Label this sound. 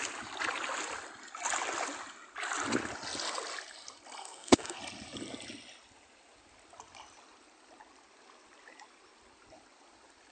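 flowing water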